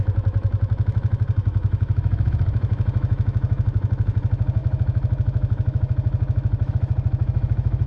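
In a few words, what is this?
motorcycle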